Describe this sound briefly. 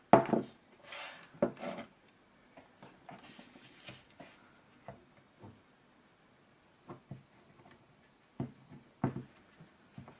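Metal carburettor bodies from a rack of Keihin CV carbs being handled and worked apart by hand: scattered clicks, knocks and rubbing.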